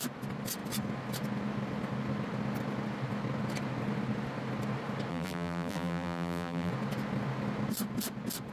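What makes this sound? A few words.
metal leaves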